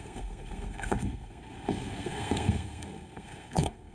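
Hands working the spring-loaded metal retainer housing of an SM465 shift lever: soft metallic clicks and light rustling as it is pressed down and turned, then one sharp, loud click near the end as the housing locks onto its pins.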